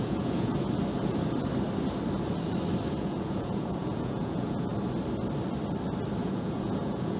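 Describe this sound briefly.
Steady road and tyre noise with wind rush, heard inside a car cruising at highway speed.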